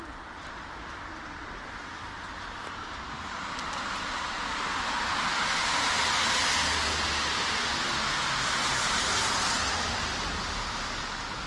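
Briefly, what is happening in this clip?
City street traffic on wet asphalt: several cars pass one after another, each swelling and fading as a tyre hiss over a low engine rumble.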